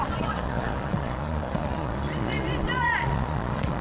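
Football players calling out during open play, with one louder, high-pitched shout about two and a half seconds in and a sharp thud of the ball being kicked near the end.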